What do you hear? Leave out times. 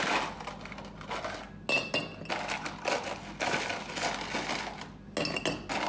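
Dishes and glassware clinking in a kitchen.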